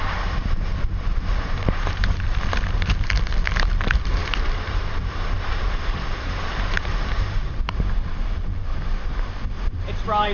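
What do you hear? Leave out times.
Typhoon-force wind blowing hard and buffeting the microphone in a steady heavy rumble, with rain and storm-surge floodwater.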